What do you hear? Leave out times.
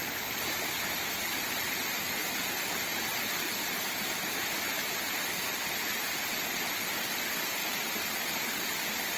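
Basin fountain's rows of water jets spraying and splashing onto the stone basin floor: a steady, loud rushing of water.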